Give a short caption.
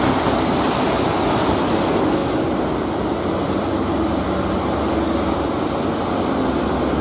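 Inboard engines of wooden fishing boats running steadily under the noise of breaking surf.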